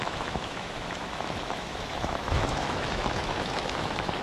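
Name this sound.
rain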